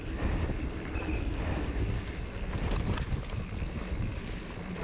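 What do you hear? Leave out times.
Mountain bike descending a dirt singletrack: tyre noise and frame and chain rattle over the bumps, with wind buffeting the camera's microphone.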